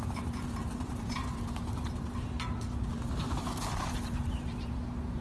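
Grackles' wings flapping as they take off from a feeding ledge, a burst at the start and a louder one about four seconds in, with a few short chirps between. A steady low hum runs underneath.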